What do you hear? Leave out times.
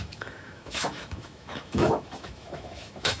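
Vaessen Creative plastic paper trimmer and a sheet of cardstock being handled and set in place on the cutting board: a few light knocks and clicks, with two softer paper sounds in between.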